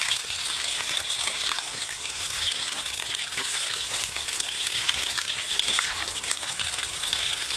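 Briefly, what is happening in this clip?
Giant water bugs (Lethocerus) deep-frying in a wok of hot oil: a dense, steady crackling sizzle.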